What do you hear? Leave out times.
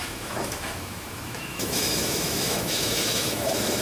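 A person breathing heavily.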